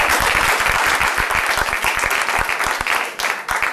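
Audience applauding. The clapping is dense at first, then thins to scattered claps and dies away near the end.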